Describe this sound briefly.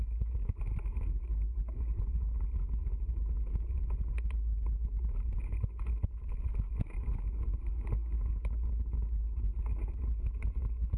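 Mountain bike rolling fast over a dirt trail: a steady low rumble with frequent small rattles and knocks as the bike goes over bumps.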